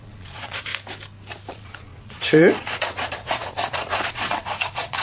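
Scissors cutting through green craft paper: a quick run of short raspy snips as a strip is cut, heaviest through the second half.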